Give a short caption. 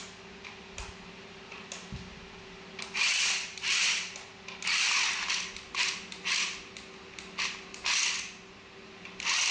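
Electric motors and plastic gearboxes of a toy stunt RC car with mecanum-style wheels whirring.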